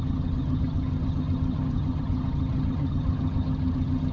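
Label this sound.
aircraft engine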